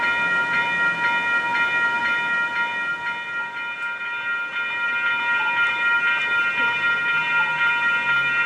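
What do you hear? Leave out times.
Amtrak Pacific Surfliner passenger train rolling through a grade crossing.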